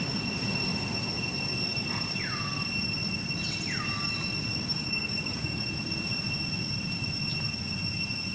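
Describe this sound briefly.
Outdoor ambience: a steady low rumble under a steady high-pitched whine.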